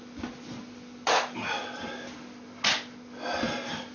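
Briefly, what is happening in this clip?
A person's heavy breathing during exercise.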